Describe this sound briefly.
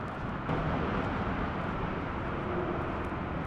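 Steady outdoor street ambience at night: an even hum of distant traffic, with a few faint ticks.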